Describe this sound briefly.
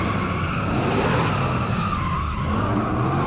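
V8 drift car sliding, its engine held high and rising and falling in pitch while the tyres squeal continuously.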